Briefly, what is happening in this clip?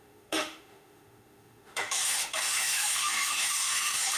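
Milk being poured into watermelon juice in a stainless-steel pan.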